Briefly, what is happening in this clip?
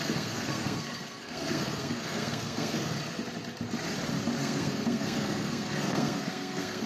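Kulwant sewing machine running steadily, stitching a lace strip onto suit fabric.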